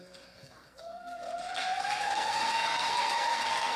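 Audience applause after a man's singing stops, building from about a second in and holding steady, with a faint high thin tone rising and then holding over it.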